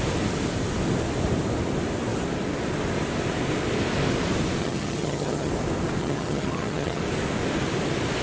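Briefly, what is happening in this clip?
Ocean surf.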